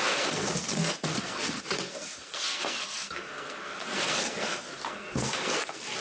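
Unboxing noise: a cardboard box and foam packing being opened and handled, with rustling and scraping and several sharp knocks as the 3D printer's parts are lifted out.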